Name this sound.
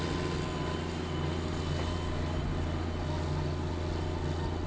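tractor engine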